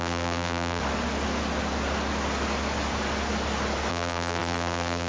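Tow truck moving through floodwater: a steady rushing noise with a low, even engine hum underneath.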